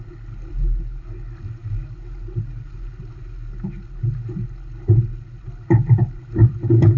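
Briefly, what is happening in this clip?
Sailboat under way upwind: wind buffets the microphone in irregular gusts over the rush of water along the hull.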